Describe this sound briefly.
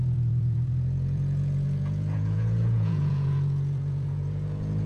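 Off-road 4x4's engine running under changing throttle while crawling, its pitch rising and falling with small blips of revs.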